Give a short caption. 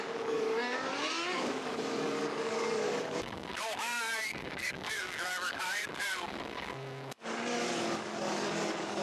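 Several 600cc micro sprint car engines running at low speed around the dirt oval, their revs rising and falling.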